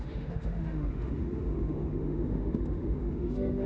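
Car cabin noise while driving: a low road and engine rumble with a steady engine hum.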